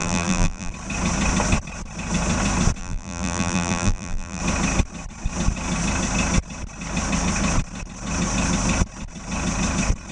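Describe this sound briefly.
A moored wooden fishing boat's inboard engine idling, running with a steady, regular pulsing beat.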